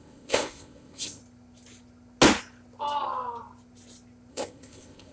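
Plastic milk jug being flipped and landing on a bare concrete floor: three sharp hits, the loudest about two seconds in, with a short vocal exclamation just after it.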